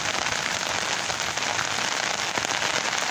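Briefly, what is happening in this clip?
Steady rain falling on garden foliage and soil, a dense even hiss of many small drop impacts that holds at the same level throughout.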